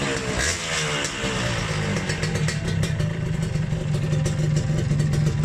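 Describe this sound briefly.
Kawasaki Victor 150's single-cylinder two-stroke engine running through a GL silencer fitted to the stock pipe with its baffle removed. It idles steadily.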